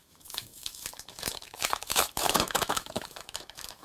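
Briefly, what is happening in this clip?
Plastic blister packaging being torn off its cardboard backing card and crinkled by hand.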